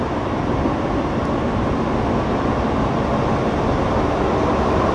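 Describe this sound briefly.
DB class 601 TEE diesel trainset.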